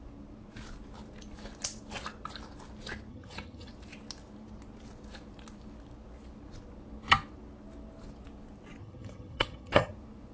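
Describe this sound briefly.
Clear glitter slime being handled, taken from its plastic tub and stretched: irregular sticky pops and clicks.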